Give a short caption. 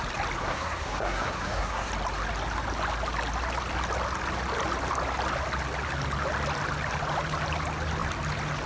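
Shallow river flowing over stones, a steady rushing.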